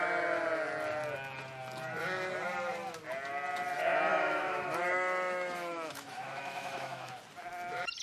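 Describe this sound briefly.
A run of different animal calls.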